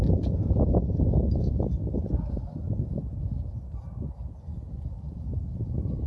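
Low rumble of close handling noise with a scatter of small knocks and clicks, as gloved hands work a nut and washers on a steel bolt. It is louder for the first two seconds, then quieter.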